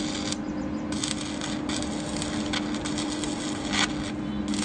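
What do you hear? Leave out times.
Electric arc welding on a steel tractor rotary tiller shaft: the arc crackles and sizzles continuously, breaking off briefly again and again, over a steady low hum.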